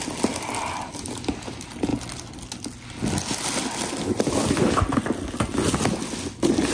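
Handling noise as a handbag is moved about on a plastic shopping bag: uneven rustling and crinkling with many small clicks.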